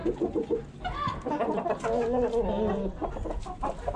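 Aseel cocks clucking: low, wavering calls starting about a second in and lasting about two seconds.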